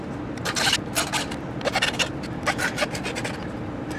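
A half-round hand file scraping the rough edges of a 3D-printed ABS plastic part in a few short, irregular strokes with pauses between, cleaning off the sharp bits left by printing.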